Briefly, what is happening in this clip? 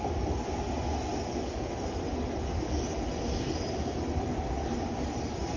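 A train rolling past with a steady rumble, its wheels giving a thin squeal that rises and falls in pitch.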